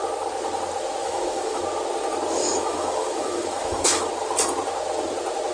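A person eating rice and fish by hand, with two sharp mouth smacks about half a second apart while chewing, over a steady low hum.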